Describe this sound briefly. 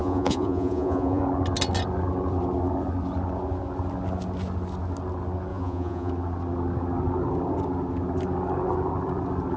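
A steady low drone of a distant engine.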